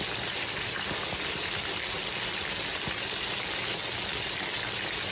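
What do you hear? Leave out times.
Cornmeal-breaded fish fillets deep-frying in hot oil in a cast iron skillet: a steady, dense sizzle with small pops and crackles scattered through it.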